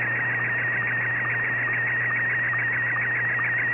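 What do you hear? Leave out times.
Slow-scan TV picture signal in Scottie 1 mode, received on the 20-metre amateur band through a shortwave SDR in single sideband: a wavering tone near 2 kHz over band-limited static hiss.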